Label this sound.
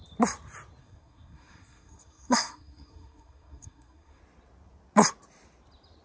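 bird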